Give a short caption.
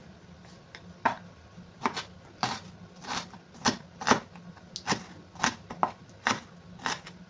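Kitchen knife chopping a bell pepper on a wooden cutting board.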